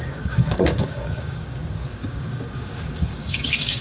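Water and antifreeze dripping and spattering out of a boat's heater-core hose, starting faintly about three seconds in and growing, after a couple of soft knocks about a second in.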